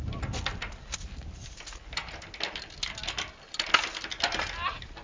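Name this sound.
hose coupling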